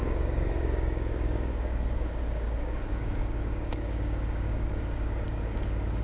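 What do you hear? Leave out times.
Honda NC750X parallel-twin motorcycle engine running under way, mixed with wind rush.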